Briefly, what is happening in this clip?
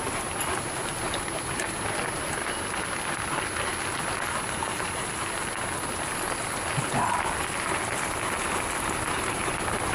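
Wheels of a dog-drawn rig rolling over a gravel trail: a steady crackling patter with scattered small clicks throughout.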